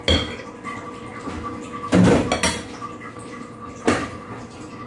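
A metal spoon knocking and clinking against a glass dish of raw fish: four separate sharp knocks spread over a few seconds, the first ringing briefly, over a faint steady hum.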